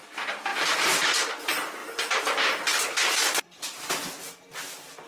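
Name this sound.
metal sheet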